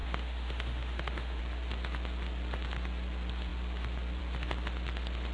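Background noise of an old analog soundtrack recording: a steady low hum under an even hiss, dotted with scattered small crackles and clicks.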